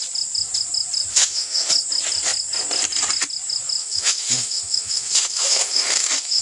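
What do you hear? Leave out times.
Night insects chirping in a steady, rapidly pulsing high trill, over irregular scrapes and thuds of a shovel digging into soil.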